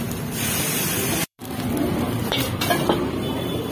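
Noodles frying in a wok: a loud sizzling hiss for about a second as they are stirred. After a cut come three sharp clicks of a metal utensil.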